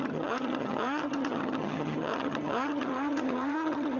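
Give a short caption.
Lamborghini Huracán V10 and Ferrari 458 Italia V8 being revved hard while stationary.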